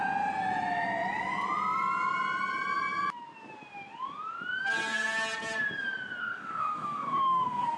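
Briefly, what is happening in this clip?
Fire truck sirens.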